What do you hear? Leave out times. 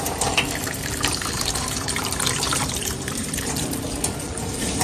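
Tap water running steadily into a stainless steel sink and through a mesh strainer, splashing as gloved hands rinse boiled rice straw clean.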